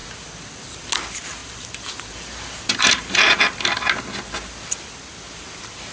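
Small plastic clicks and rustles from handling a plastic cosmetic tube: one sharp click about a second in, then a quick run of clicks and scraping about halfway through.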